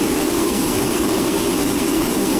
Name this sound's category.
Soundscapes > Nature